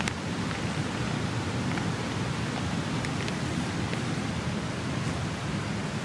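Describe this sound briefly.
Mountain stream rushing steadily over rocks.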